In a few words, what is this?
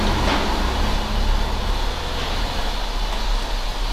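traffic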